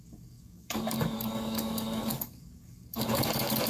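Singer electric sewing machine stitching a straight seam through layered fabric: it runs for about a second and a half, stops briefly, then starts again and keeps running louder, with a rapid, even clatter of needle strokes.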